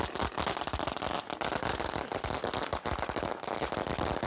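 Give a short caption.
A Cock brand 10,000-cracker firecracker string (ladi) burning down, its crackers going off one after another in a rapid, unbroken run of bangs.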